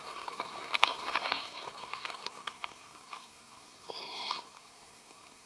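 Mountain bike tyres crunching and ticking over a stony dirt trail as the rider passes close by, loudest about a second in and fading after. A brief high-pitched call about four seconds in.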